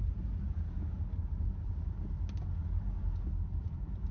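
Steady low rumble of a car driving on a wet road, heard from inside the cabin, with a few faint ticks over it.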